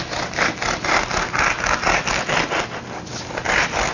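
A knife sawing through the crust of a sourdough baguette in quick, rasping back-and-forth strokes.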